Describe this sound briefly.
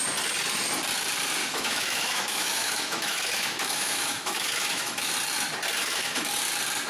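A come-along chain hoist ratcheting as it lifts a heavy steel stair.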